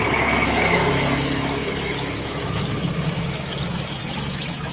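Water pouring steadily from a small inflow into a pond, over a low steady hum.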